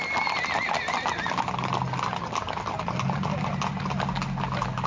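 Horses' hooves clip-clopping on a dirt and gravel road, with a horse whinnying in a wavering, slightly falling call near the start. A low steady hum joins in the second half.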